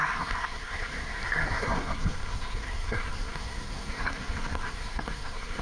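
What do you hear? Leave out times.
Water moving against a camera held underwater: gurgling and bubbling with many crackling clicks.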